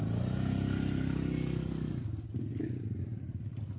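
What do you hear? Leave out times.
Motorcycle engine running on a rough dirt trail. It grows louder as the bike comes close, its pitch rising and falling with the throttle.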